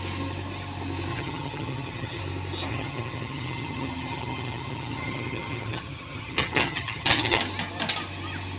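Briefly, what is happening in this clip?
JCB 3DX backhoe loader's diesel engine running steadily under hydraulic load as the backhoe digs a trench.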